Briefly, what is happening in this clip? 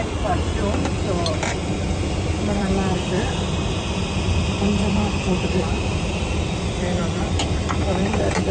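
Airliner cabin noise heard inside an aircraft lavatory.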